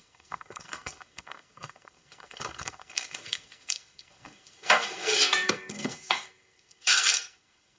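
Steel motorcycle engine lifters clinking and clattering as they are handled and set down on a metal drill press table. Small clicks at first, then a longer clatter about four and a half seconds in and a short one a couple of seconds later.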